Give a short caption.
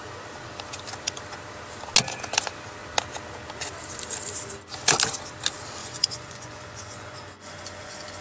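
Plastic wiring-harness connectors being unplugged by hand under a steering column. There are a few sharp plastic clicks.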